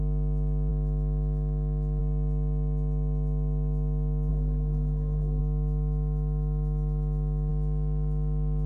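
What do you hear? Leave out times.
A steady electrical hum, a low tone with a stack of overtones above it, unchanging in pitch and level throughout.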